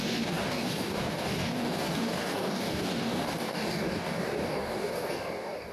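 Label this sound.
train horn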